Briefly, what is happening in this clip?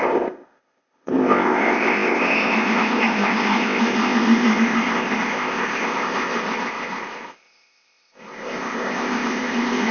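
Two Vidia BL-001 high-speed blenders running together on chunks of apple in water. First four short pulses.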